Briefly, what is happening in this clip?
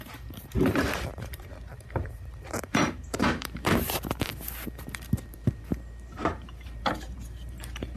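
Boards being handled and set down on a table saw's metal top: scattered knocks, taps and light scrapes.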